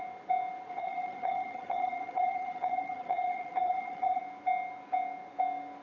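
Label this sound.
crossing alarm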